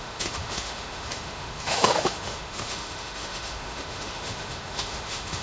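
Light clicks and rustles from an EPO foam horizontal tail as its elevator is worked back and forth on the hinge to free it up, with one louder rustle about two seconds in.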